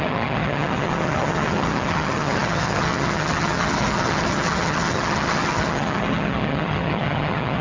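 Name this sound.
ambient noise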